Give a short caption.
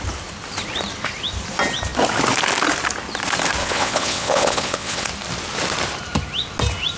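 Footsteps and rustling in dry bamboo-leaf litter, with many sharp crackles and snaps. Small birds chirp in short rising calls several times.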